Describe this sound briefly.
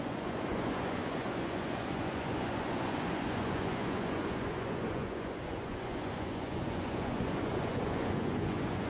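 Surf breaking on a rocky shore.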